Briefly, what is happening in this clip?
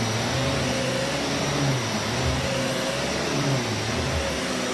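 Vax Commercial VCU-03C upright vacuum cleaner running on carpet. Its motor hum wavers in pitch in a regular rhythm as it is pushed back and forth.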